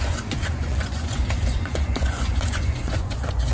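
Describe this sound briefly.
A metal spoon stirring milled black powder in a plastic mixing cup, giving irregular light clicks and scrapes over a low rumble. The powder is being worked with a few drops of water until it stops raising dust.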